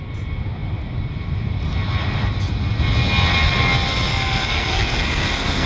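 Boeing 737-800 jet's CFM56-7B turbofan engines at takeoff thrust during the takeoff roll, growing steadily louder as the plane runs past, with a whining tone joining the roar about halfway through.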